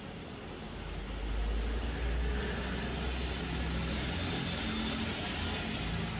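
A low, steady rumble with an even hiss over it, a little louder from about one and a half seconds in.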